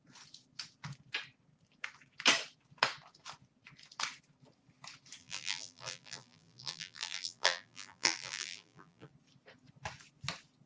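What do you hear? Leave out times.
Plastic wrapping and card packaging crinkling and tearing in irregular bursts, with scattered clicks, as an Upper Deck Black hockey card box is unwrapped and its packs are opened.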